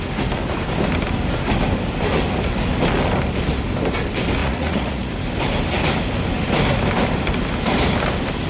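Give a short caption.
Diesel railcar running along the track, heard from on board: a steady low rumble with occasional faint clicks of the wheels over the rails.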